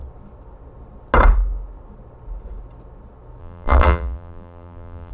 Sound effects > Objects / House appliances
FOODGware-Blue Snowball Microphone, CU Plate, Ceramic, Glass, Set Down, Pick Up Nicholas Judy TDC
A ceramic or glass plate setting down and picking up.
Blue-brand, Blue-Snowball, ceramic, foley, glass, pick-up, plate, set-down